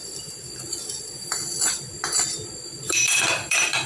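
A metal spoon clinking against a glass tumbler as gelatin powder is stirred into water. A few light taps are followed, about three seconds in, by a quick run of louder clinks.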